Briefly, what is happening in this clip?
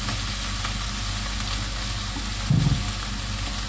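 Sabudana khichdi (sago pearls with potato and tomato) sizzling steadily in a pan over high heat.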